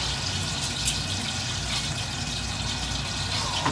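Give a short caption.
Pork belly slab deep-frying in hot oil in a wok: a steady sizzle with many small pops and crackles.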